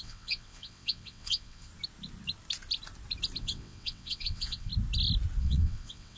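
Young chicks peeping: a steady run of short, high peeps, several a second. A low muffled rumble comes up about four and a half seconds in and is the loudest part.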